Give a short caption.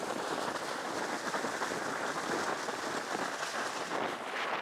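Wind buffeting the microphone and water spray splashing off the hull of a small homemade wooden boat running across choppy water, with irregular louder gusts and splashes.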